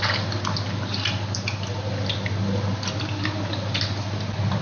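Wet squelching and small splashes as a tomato is squeezed and crushed by hand in a bowl of tamarind water, a quick irregular run of soft clicks and squishes.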